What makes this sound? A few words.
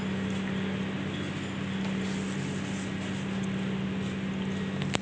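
electric hum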